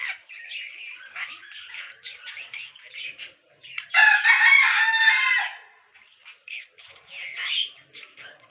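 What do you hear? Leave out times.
A budgerigar chatters and warbles in quick, high chirps.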